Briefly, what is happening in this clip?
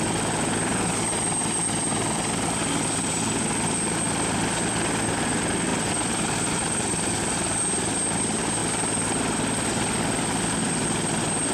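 Bell 412EP helicopter running on the ground with its four-blade main rotor turning: a steady high turbine whine above constant rotor and engine noise.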